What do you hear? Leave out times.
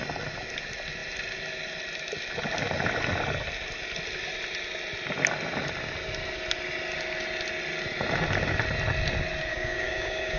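Underwater sound as picked up by the camera.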